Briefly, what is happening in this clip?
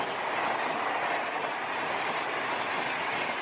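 Rajdhani Express coaches passing close by at about 130 km/h: a steady rush of wheel and rail noise with clickety-clack over the rail joints.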